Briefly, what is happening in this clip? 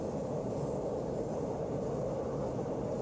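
Line 1 commuter electric train passing along the tracks.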